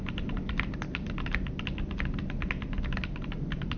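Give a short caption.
Continuous fast typing on an OwLab Voice 65 gasket-mount mechanical keyboard with lubed ZealPC Tealios V2 linear switches, a PE plate, plate and case foam, and GMK keycaps: a dense, even run of keystrokes.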